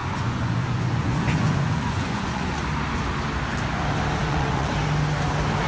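Steady low rumble of motor traffic, an even engine hum over road noise.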